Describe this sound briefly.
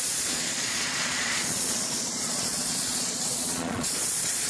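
CNC plasma cutter torch cutting steel plate: a loud, steady hiss of the plasma arc and its air jet.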